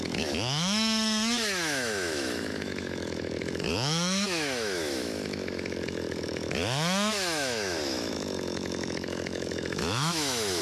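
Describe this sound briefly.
Stihl MS 200T two-stroke top-handle chainsaw idling steadily.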